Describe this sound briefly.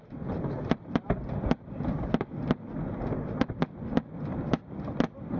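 Aerial firework shells bursting one after another at irregular intervals.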